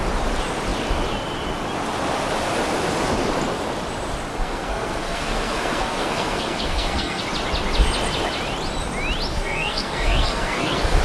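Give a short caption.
Waves washing on a beach with a steady rush, with low gusts of wind buffeting the microphone.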